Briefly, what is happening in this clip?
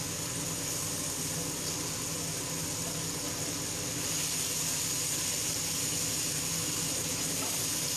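Octopus, zucchini and cherry tomatoes sizzling steadily in oil in a frying pan.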